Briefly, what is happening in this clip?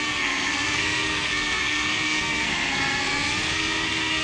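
GEPRC CineLog 35 cinewhoop FPV drone's motors and ducted propellers whining, recorded by the GoPro on the drone itself. Several close tones drift gently up and down in pitch as the throttle changes in flight.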